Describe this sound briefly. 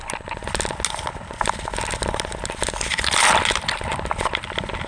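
Irregular rustling and crackling handling noise.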